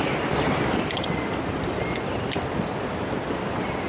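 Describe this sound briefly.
Light clinks of a small metal spoon against glass spice jars while spices are sprinkled.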